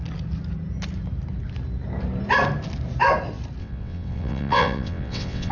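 A dog barks four times, single short barks spaced about a second apart, through the second half.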